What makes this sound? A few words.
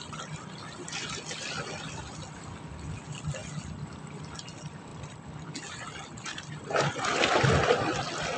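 sea waves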